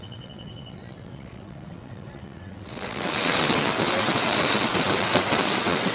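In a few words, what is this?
bow wave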